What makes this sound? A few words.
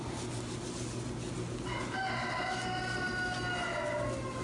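chicken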